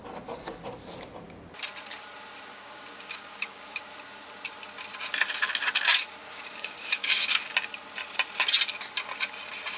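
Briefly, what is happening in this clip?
A clear polycarbonate RC car body shell being handled while blue painter's tape is torn and pressed onto it: scattered clicks, crackles and rubbing of thin plastic and tape.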